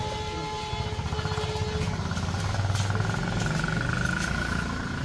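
Motorcycle engine running steadily, a continuous low rumble.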